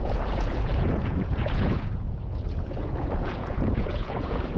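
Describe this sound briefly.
Wind buffeting the microphone in a steady low rumble over the slosh and splash of choppy sea water against a kayak being paddled out.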